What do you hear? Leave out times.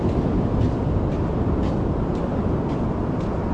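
Steady roar of wind on the microphone and breaking surf, with no distinct tones.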